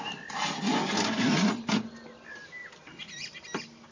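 Metal pellet burner tray of an Ooni Fyra 12 pizza oven scraping as it is pushed into the back of the oven, ending in a sharp clunk as it seats about two seconds in. A bird chirps faintly near the end.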